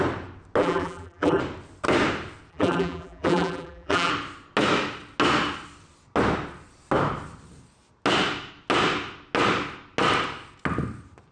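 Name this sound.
block knocking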